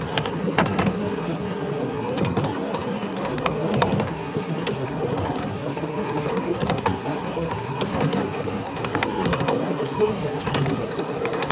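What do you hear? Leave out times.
7.25-inch gauge miniature railway train running along its track, heard from a passenger truck: a steady rumble and rattle of wheels with frequent clicks, over a constant hum.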